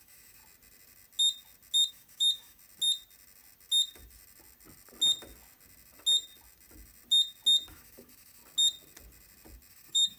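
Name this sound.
keypad beeper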